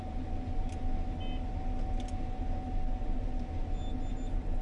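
Combine harvester running while cutting corn, heard from inside the cab: a steady low rumble with a constant whine over it. A few faint short beeps sound about three and a half seconds in.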